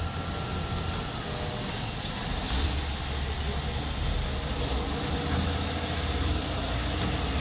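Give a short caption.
Volvo EC240 excavator's diesel engine running steadily with a deep rumble.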